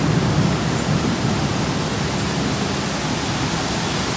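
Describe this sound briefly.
Steady rain falling, an even hiss.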